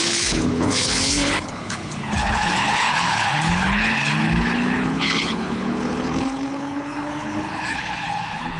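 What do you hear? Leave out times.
Corvette V8 revving up and down in a drift, the engine note rising and falling repeatedly, with tyres squealing and skidding.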